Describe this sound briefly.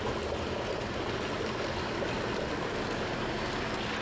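G-scale model freight train rolling past on garden track: a steady rushing clatter from the wheels of many cars on the rails.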